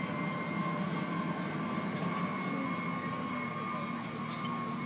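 Emergency vehicle under way, heard from inside the cab: a steady engine and road rumble with a constant high-pitched whine over it.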